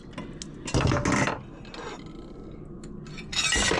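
Dishes, stainless-steel bowls and cutlery clinking and clattering as they are handled in a kitchen sink. The clatter comes in three bunches: one at the start, the loudest about half a second in, and another about three and a half seconds in.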